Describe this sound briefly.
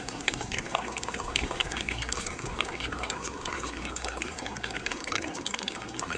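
Garden bowl fountain running: water trickling and pouring steadily, with a constant patter of small splashes.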